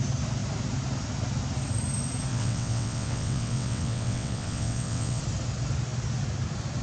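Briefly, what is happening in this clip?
Steady low rumble with an even hiss above it, unchanging throughout: outdoor background noise, with no distinct calls or knocks.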